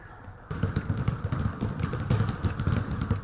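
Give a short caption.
Basketballs being dribbled on a hardwood gym floor.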